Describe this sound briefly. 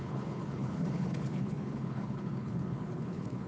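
Steady engine and tyre noise of a car being driven, heard from inside the cabin as a low, even hum.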